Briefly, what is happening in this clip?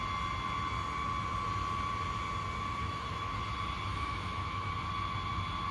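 Jet engines of a B-52 bomber, its eight TF33 turbofans, running steadily: a high steady whine over a constant rush, with no spool-up or let-down.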